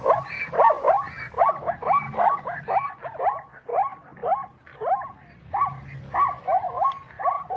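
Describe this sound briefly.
Plains zebra giving its barking call.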